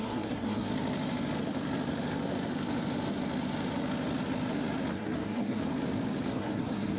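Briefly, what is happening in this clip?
Old Leyland farm tractor's engine running steadily as it drives along a gravel track.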